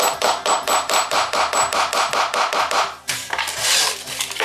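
Ball-peen hammer tapping a nail into an old wooden wagon tailgate board in quick, even blows, about six a second, stopping about three seconds in. After that the wooden tailgate is lifted and shifted, with a few light knocks.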